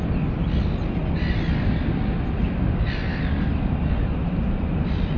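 A crow cawing four times, about two seconds apart, over a steady low rumble.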